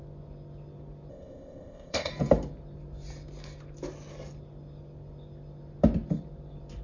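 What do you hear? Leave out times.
Kitchen utensils being handled while glaze is spread.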